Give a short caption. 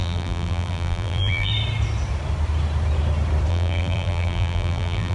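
Woodland ambience.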